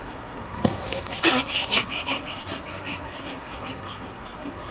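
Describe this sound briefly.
Bull terrier panting in short repeated breaths while fetching a stick.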